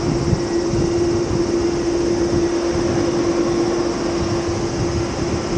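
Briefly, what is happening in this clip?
Boeing 787-9 airliner on final approach with its landing gear down, its jet engines making a steady drone with a constant humming tone.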